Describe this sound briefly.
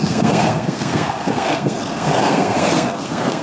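Skateboard wheels rolling on smooth concrete, the rumble swelling and fading, with a few sharp clacks.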